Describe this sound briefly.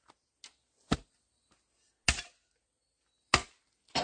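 Wood being chopped.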